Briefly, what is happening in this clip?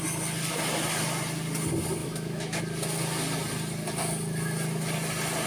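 A steady low mechanical hum.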